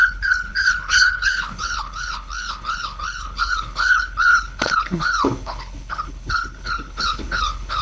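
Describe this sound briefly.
Miniature dachshund puppy whimpering.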